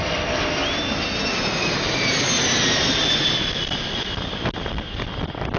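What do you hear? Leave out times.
The four Pratt & Whitney JT9D turbofans of the Boeing 747 Shuttle Carrier Aircraft pass low overhead with a loud, steady jet roar.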